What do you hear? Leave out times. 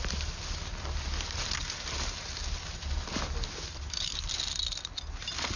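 Skidding chain clinking and rattling as it is wrapped around a felled beech log.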